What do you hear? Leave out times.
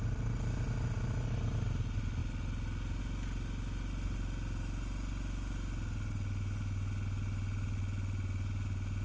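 Small motorcycle engine idling steadily at low revs.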